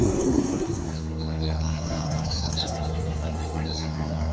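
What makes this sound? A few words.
birds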